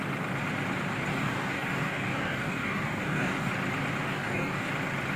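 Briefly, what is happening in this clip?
Tractor-driven mini rice mill running steadily, powered by a New Holland 3630 diesel tractor: an even drone of the engine and the mill machinery.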